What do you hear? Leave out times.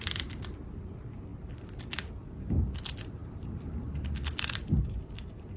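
Siberian chipmunk chewing food held in its paws: crisp crunching clicks in several quick clusters, with a couple of low thumps.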